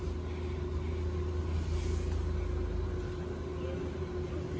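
Metal shopping cart rolling over a concrete floor: a steady low rumble and rattle from its wheels.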